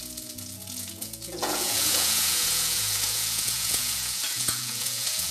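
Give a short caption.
Mustard seeds and cumin sizzling in hot oil in a steel kadai.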